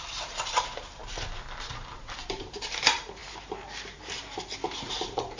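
Small plastic livestock pot being handled: faint clicks and rustles as its lid is pressed on and the pot is moved across a wooden table, the sharpest click about two and a half seconds in.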